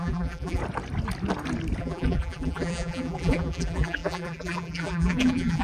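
Hunting dogs lapping and splashing water at a drinking trough, with a quick irregular run of wet clicks and slaps. A low steady hum swells near the end.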